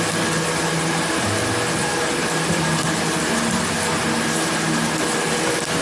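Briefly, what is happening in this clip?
Steady mechanical hum with room noise, broken by a few short sharp clicks from scissors snipping through plastic packaging.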